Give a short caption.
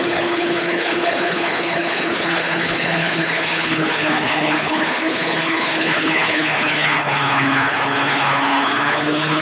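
DeWalt DW733 benchtop thickness planer running with a steady high motor whine.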